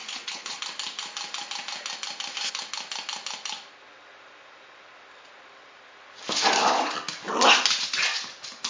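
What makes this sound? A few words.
puppy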